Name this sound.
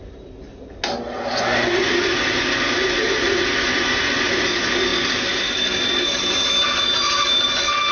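bandsaw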